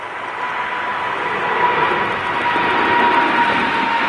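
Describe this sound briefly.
Boeing 777-200LR's twin GE90 turbofan engines at climb-out power as the airliner passes overhead after takeoff.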